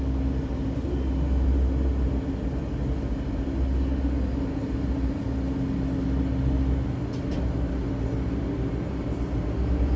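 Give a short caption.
Airbus A320neo airliner taxiing at idle engine power.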